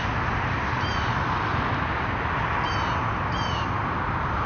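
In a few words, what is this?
bird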